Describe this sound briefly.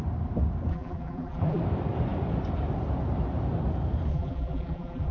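Road and engine noise heard inside a pickup truck's cab while driving: a steady low hum.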